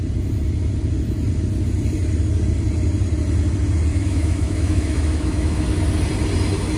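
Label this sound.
freight train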